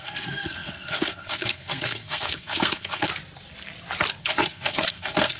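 Masala-coated fish pieces being tossed in a steel bowl, landing against the metal in a steady run of wet slaps, about two or three a second, with a short break just after the middle.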